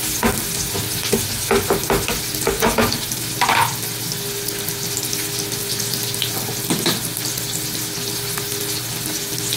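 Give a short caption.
Crumbled chorizo sizzling faintly in oil in a nonstick frying pan.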